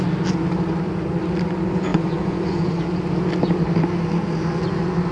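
Honeybees buzzing steadily around an open hive, the even hum of a calm colony, with a few faint clicks.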